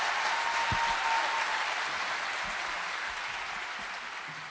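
Audience applauding, slowly fading out.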